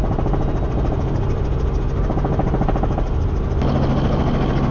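Helicopter rotor and engine noise heard from inside the cabin: a loud, steady, fast chop from the blades. Near the end the sound changes and steady tones join it.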